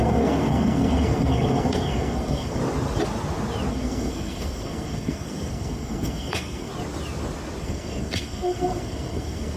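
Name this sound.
hoe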